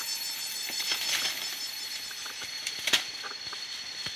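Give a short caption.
Leaves rustling and stems snapping as broad leaves are pulled from forest plants, with sharp cracks now and then, over a steady high-pitched tone.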